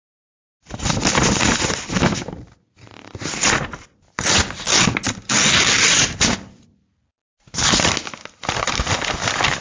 Distinct sounds of opening a paper envelope, pulling out a letter and moving the paper around in different ways. This was originally recorded for a theatre play with a pantomime sequence of handling a letter. Recorded with a matched pait of Rode NT 5 Microphones.
crumple, letter, paper, rustling, tear